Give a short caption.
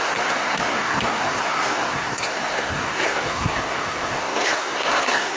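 Hand tool digging and scraping into dry, loose soil, with a scatter of sharp clicks as the blade strikes grit and stones, over a faint steady outdoor hiss.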